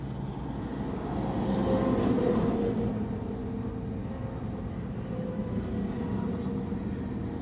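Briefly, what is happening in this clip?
Highway traffic at night.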